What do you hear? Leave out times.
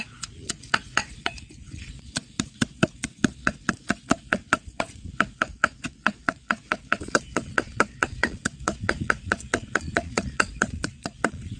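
Steel cleaver chopping meat on a wooden chopping block.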